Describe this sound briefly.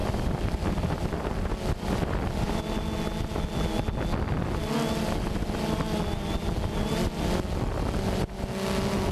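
DJI Phantom 2 quadcopter's motors and propellers heard from the camera mounted on it: a buzzing hum whose pitch keeps shifting up and down as the throttle changes, with wind buffeting the microphone.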